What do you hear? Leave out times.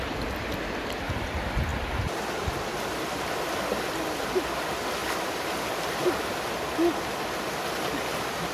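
Steady rush of a fast-flowing river.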